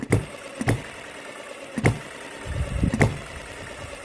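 MUSA HM-01 7cc four-stroke model hit-and-miss engine running, with a sharp bang at each firing: three in quick succession at the start, then single firings about a second apart as it coasts on its flywheels between them. Its fuel needle has just been opened a little, and it is firing evenly.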